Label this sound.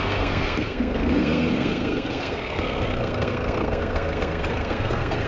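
motorcycle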